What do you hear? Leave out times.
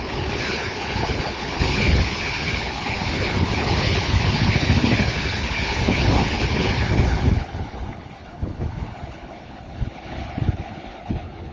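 WAP-7 electric locomotive sounding its horn in two long blasts.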